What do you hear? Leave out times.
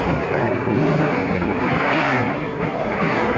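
Continuous rushing roar of a large EF4 tornado, like a waterfall, with strong wind buffeting the microphone.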